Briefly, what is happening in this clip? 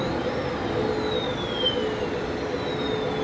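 Electric rail transfer cart running on its track: a steady drive hum, with a high warning siren sweeping down and up in pitch over and over.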